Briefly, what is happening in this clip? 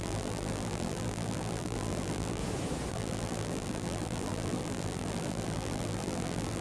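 Steady, even rush of water falling from a tall waterfall.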